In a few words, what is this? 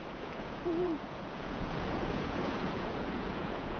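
river rapid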